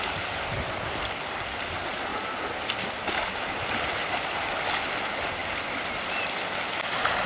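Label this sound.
waves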